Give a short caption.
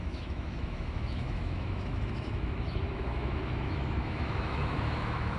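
Steady outdoor noise with an irregular low rumble, typical of wind blowing across the microphone.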